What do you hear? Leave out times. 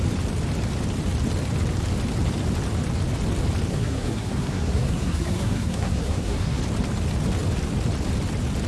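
Wood fire burning in a perforated metal fire pit: a steady, low-pitched rush of flames.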